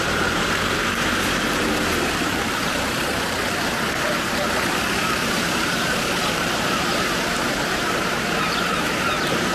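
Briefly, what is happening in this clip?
Steady outdoor ambience: a faint, even mix of distant voices and background noise.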